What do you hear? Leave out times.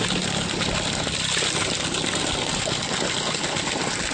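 Water gushing steadily from a borewell's outlet pipe and splashing onto the ground and into a puddle, broken up as hands cup the stream to wash a face and drink.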